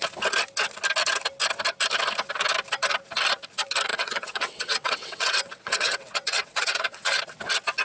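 Ratcheting wrench clicking in quick back-and-forth strokes as it runs a nut down a bolt of a stainless steel exhaust band clamp. The clicks come in dense runs with short pauses between them.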